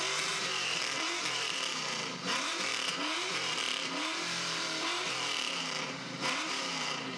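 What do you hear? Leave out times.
TVR roadster's engine revved while parked.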